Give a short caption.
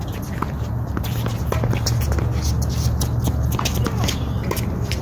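Tennis rally on a hard court: sharp pops of the ball coming off racket strings and bouncing.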